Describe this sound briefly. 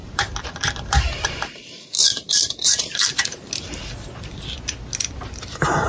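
Small hand socket ratchet clicking in quick runs of clicks with short pauses, as the three bolts holding a Ford alternator's housing together are backed out.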